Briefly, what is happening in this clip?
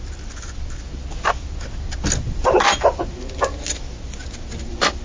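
Scattered metallic clicks and clinks of hands working a spanner and small metal parts on a small lathe's headstock and change gears.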